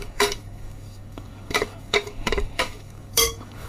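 A blender jug knocked against the rim of a ceramic mixing bowl to shake out the sticky blended mixture: about seven sharp knocks at uneven spacing, the last and loudest near the end.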